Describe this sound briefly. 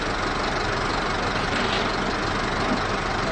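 A loud, steady engine running close by, a hissing rush over a low rhythmic rumble.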